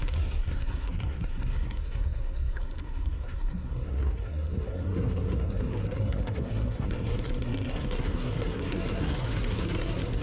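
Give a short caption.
Steady heavy rain falling during a thunderstorm, over a strong low rumble.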